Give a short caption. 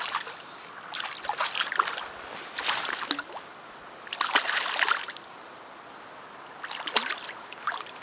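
Irregular splashing in shallow lake water as a hooked grayling thrashes at the surface by the bank and is handled in the water.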